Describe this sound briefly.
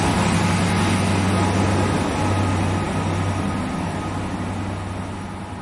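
Freightliner Class 66 diesel-electric locomotive, its EMD two-stroke V12 running with a steady low drone as it passes close by and pulls away.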